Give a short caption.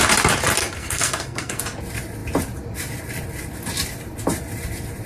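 Light kitchen food-prep handling: scattered clicks and taps of chopsticks and utensils against glass and steel bowls.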